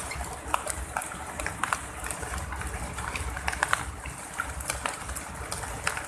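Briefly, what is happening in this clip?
Eurasian tree sparrows feeding on scattered rice on pavement.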